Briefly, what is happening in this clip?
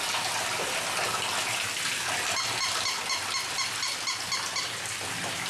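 Shower running, water spraying onto a person and tiled walls in a steady hiss.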